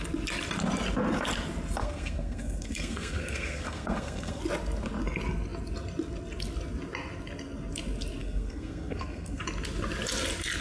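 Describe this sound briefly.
Eating at a shared table: chopsticks and serving tongs clicking and scraping against ceramic bowls and plates, with chewing and wet mouth sounds.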